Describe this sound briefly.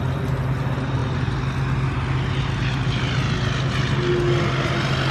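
A steady low engine hum.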